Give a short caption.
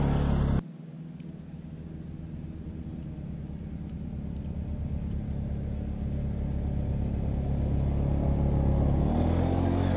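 2017 Arctic Cat Alterra 400 ATV's single-cylinder engine running as the quad drives close past the ground-level microphone.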